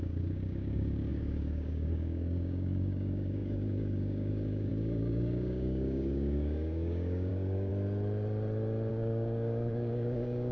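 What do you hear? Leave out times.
Straight-piped sport bike exhaust running loud at steady revs.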